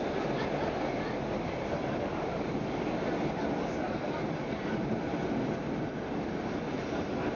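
Stockholm Metro C6 subway car running at speed, heard from inside the car: a steady, continuous rumble of wheels on rails and running gear.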